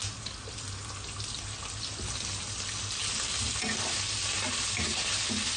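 Boneless chicken pieces sizzling in coconut oil in a non-stick wok, the sizzle growing louder as the oil takes the heat after the chicken's own juices have cooked off. From about three and a half seconds in, a spoon stirs the pieces, with a few scrapes against the pan.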